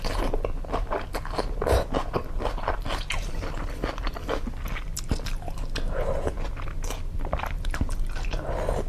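A person chewing a mouthful of phở noodles, with wet mouth sounds and many short clicks throughout, and one louder click about one and a half seconds in, while chopsticks and a spoon stir in a glass bowl.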